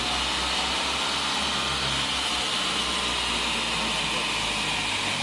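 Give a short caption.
Toyota Hilux 3.0 D-4D four-cylinder turbodiesel running on a chassis dynamometer in diesel-CNG dual-fuel mode, revving up from low revs to about 3000 rpm and held there.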